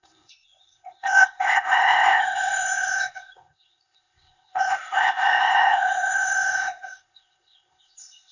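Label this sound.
rooster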